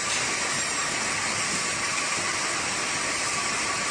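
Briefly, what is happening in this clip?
Rotary veneer cutting lathe running steadily as it peels a log into a continuous sheet of wood veneer: an even, hissing machine noise with a constant high whine.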